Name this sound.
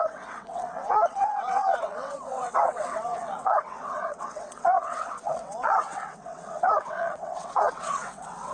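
dog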